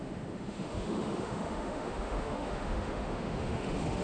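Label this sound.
ocean waves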